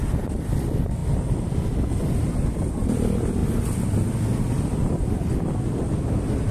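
Wind rushing over a phone's microphone while riding in the open back of a moving vehicle, mixed with the vehicle's running and road noise: a loud, steady, mostly low rumble.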